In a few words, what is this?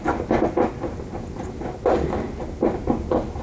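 shaving brush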